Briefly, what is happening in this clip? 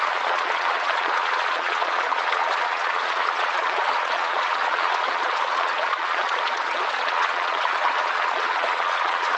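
Small rocky forest stream running over stones in a shallow cascade, a steady rush of water with no breaks.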